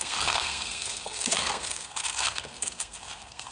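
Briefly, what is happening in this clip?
Hard, powdery frost chunks being bitten and chewed.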